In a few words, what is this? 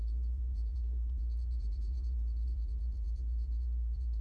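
pencil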